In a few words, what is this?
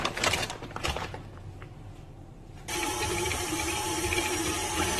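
bag, stand mixer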